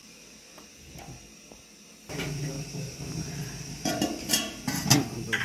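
Oil heater being lit: after a few faint clicks, metal clanks and rattles of the heater's steel drum and lid over a low rush of the fire catching inside; the sound breaks off abruptly near the end.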